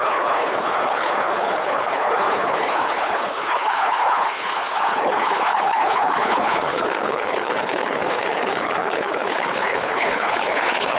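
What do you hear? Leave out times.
Mercedes 190E (W201) being driven hard through an autocross course: a steady rush of engine, tyre and wind noise.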